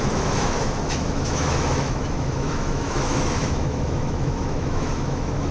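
Truck engine drone and road noise heard inside the cab while driving, a steady low rumble under a wash of tyre and wind noise.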